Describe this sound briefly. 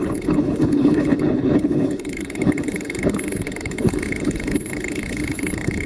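Bike riding over a rough dirt and grass trail: a steady rumble of the knobby tyre on the ground with a continuous dense rattle from the frame.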